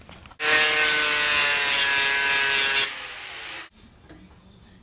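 An electric power tool runs at a steady speed for about two and a half seconds, then drops in level and winds down in pitch before stopping abruptly.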